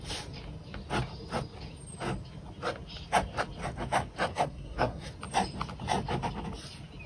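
Black pen scratching on sketchbook paper in short, irregular strokes as lines are drawn; faint.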